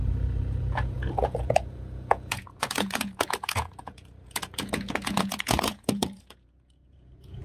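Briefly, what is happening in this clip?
Hard plastic toys cracking and snapping as a car tyre rolls over and crushes them, in several bursts of rapid cracks over the car's low rumble.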